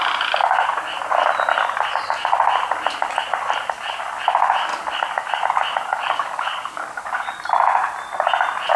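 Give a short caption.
A chorus of many frogs calling at once: overlapping repeated croaks and fast pulsed trills.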